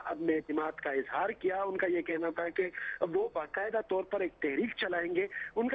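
A man speaking Urdu without a break, in a news report.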